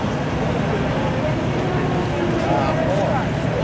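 Steady low rumble of vehicle engines in the street, with people's voices talking in the background, strongest from about halfway through.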